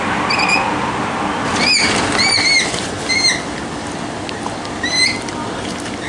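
A small bird calling: about ten short, squeaky chirps, each rising then falling, coming singly and in quick pairs at irregular intervals.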